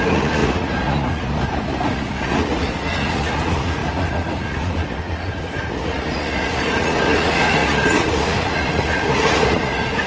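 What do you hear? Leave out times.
Double-stack container freight train rolling past, its cars' wheels rumbling and clacking steadily on the rails, with a steady high tone underneath.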